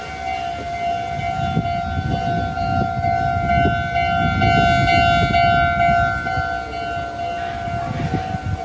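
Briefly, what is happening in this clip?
Japanese railway level-crossing warning bell ringing steadily in two close tones.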